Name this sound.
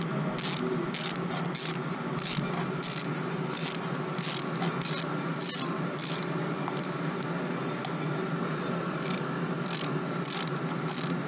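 ratchet wrench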